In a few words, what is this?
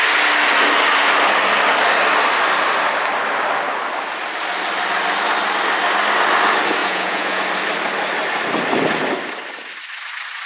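bus engine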